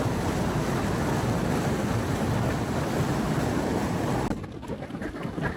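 Fast mountain river rushing: a steady, even rush of water that drops about four seconds in to a quieter, more uneven rush.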